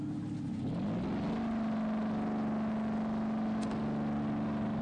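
Diesel engines of an Army LCM-8 landing craft running close by while it docks. About half a second in, the pitch rises, then holds steady at the higher speed.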